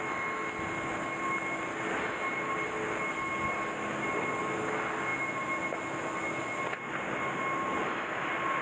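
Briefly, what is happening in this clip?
Steady hum and hiss of running industrial machinery.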